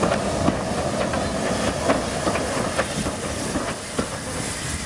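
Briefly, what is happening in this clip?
GER J15 0-6-0 steam locomotive passing slowly at close range, tender first, its wheels clicking and knocking over the rail joints with a hiss of steam.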